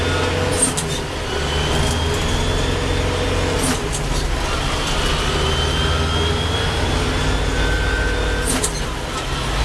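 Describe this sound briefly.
LS XU5055 tractor's 55-horsepower diesel engine, heard from inside the cab, pulling uphill from first gear and running up through the gears.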